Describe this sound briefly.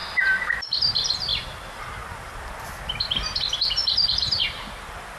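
Songbirds singing and calling: quick trills and runs of short high chirps, one after another in several different patterns, over a low rumble.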